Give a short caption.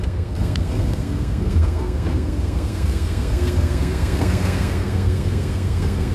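Coach's engine and road noise inside the cabin, a steady deep rumble as the bus crawls along a rough, broken road, with scattered knocks and rattles from the bodywork.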